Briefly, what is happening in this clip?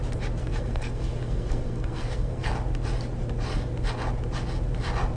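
Ink pen scratching on paper in many quick, short strokes as rapid lines are drawn, over a steady low hum.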